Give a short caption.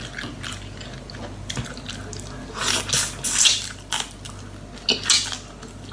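Eating at a glass bowl of noodle soup: a metal spoon and fork clink now and then against the glass, between chewing and slurping of noodles.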